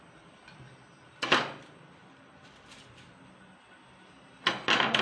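Handling noises as a whole tilapia is cut and turned over on a sheet of aluminium foil: a short, sharp clatter about one and a half seconds in, and a longer rustling, crackling burst near the end.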